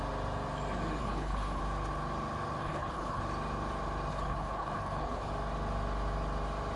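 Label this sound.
blister machine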